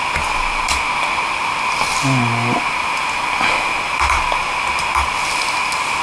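Computer keyboard keystrokes: a handful of separate key taps while typing code.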